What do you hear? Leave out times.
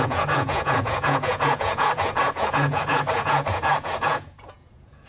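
Handsaw cutting across a wooden board in fast back-and-forth strokes. It comes in three long bouts with short pauses between them.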